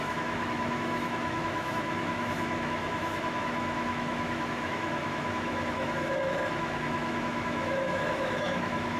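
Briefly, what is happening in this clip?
Monarch metal lathe running steadily, turning a steel square-thread screw: an even hum with a thin steady whine.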